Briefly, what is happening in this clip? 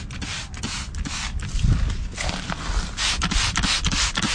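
A microfiber towel rubbing and wiping over a car's interior plastic trim and seat in quick repeated strokes, with short squirts of a trigger spray bottle of cleaner.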